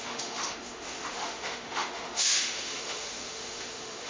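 Kitchen handling sounds: a sharp click as a stand mixer's tilt head is handled, then scattered knocks and a louder noisy rasp about two and a half seconds in, over a faint steady hum.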